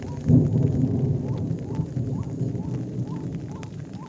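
A low roll of thunder that breaks suddenly about half a second in and slowly dies away. Short rising calls repeat about twice a second above it.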